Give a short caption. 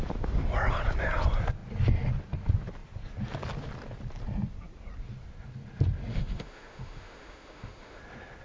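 A man whispering close to the microphone.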